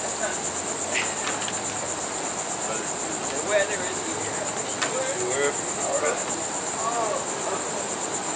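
A steady, high-pitched insect chorus, a fast pulsing buzz.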